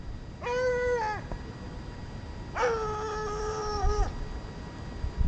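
Ariégeois hound giving tongue on a hare's trail: two long bays, the first short and dropping at its end, the second longer and held. Dull low thumps at the start and near the end.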